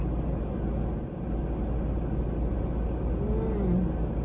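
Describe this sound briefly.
Steady low rumble and hiss inside a car cabin, typical of the car idling.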